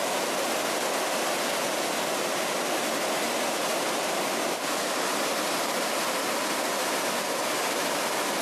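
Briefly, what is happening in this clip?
River rapids rushing over rock ledges: a steady, loud rush of whitewater.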